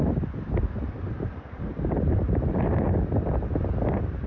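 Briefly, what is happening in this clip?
Wind buffeting the microphone in irregular gusts.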